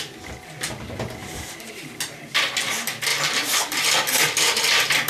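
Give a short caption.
Brass chain door guard on a kitchen cabinet rattling and clinking against the door as a dog works at it with her muzzle: a few light clicks.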